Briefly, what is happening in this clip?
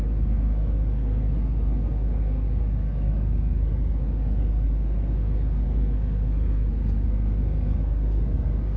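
Heavily loaded truck's diesel engine and road noise heard from inside the cab: a steady low drone while climbing with about 27 tonnes of bricks.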